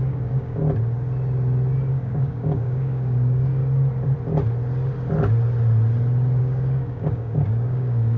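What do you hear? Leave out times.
Freightliner FLD120 Classic's diesel engine pulling on the road, heard from inside the cab as a loud, steady drone with scattered knocks and rattles. The engine note drops and rises a few times as the driver works the gear lever.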